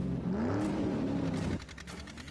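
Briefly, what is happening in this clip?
Kawasaki dirt bike engine revving up and down several times.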